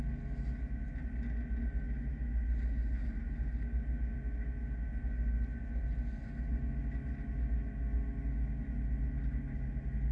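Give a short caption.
Boat machinery driving a gillnet lifter runs steadily: a low rumble with faint, steady high-pitched whining tones above it.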